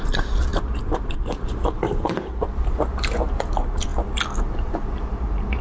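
Close-miked eating: chewing and biting with crunches and many quick wet mouth clicks, thinning out near the end, over a low steady hum.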